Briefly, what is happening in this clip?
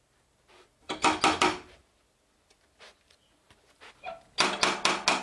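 Knocking on a wooden door.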